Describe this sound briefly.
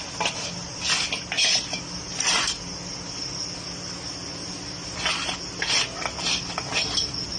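A wooden spatula scraping and tossing saucy crabs in a metal pan.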